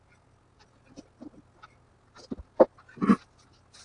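A few short knocks and clunks from plywood cabinet parts being handled, the two loudest close together about three seconds in, after a quiet stretch of room tone.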